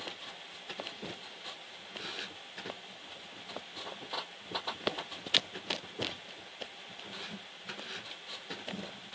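Old Singer treadle sewing machine stitching slowly, its mechanism making irregular light clicks and ticks, busiest in the middle. The machine runs stiff and dry and needs oiling.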